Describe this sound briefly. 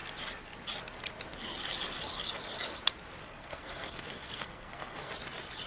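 An ice screw being cranked by hand into waterfall ice.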